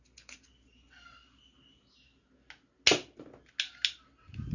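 Yellow plastic toy foam-dart revolver being handled: faint plastic rubbing and small clicks as a foam dart is pushed into the barrel, then one sharp plastic click about three seconds in, followed by two lighter clicks and a dull low thump near the end.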